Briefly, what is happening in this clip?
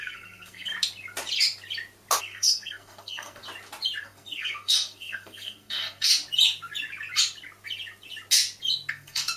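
Budgerigar warbling: a continuous, rapid chatter of short chirps, clicks and squawky notes with a few warbled glides.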